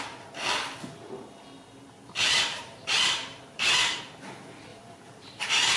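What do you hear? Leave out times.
Toy remote-control car driven in short spurts across a tiled floor, its small motor and wheels making about nine brief rasping whirrs at irregular gaps.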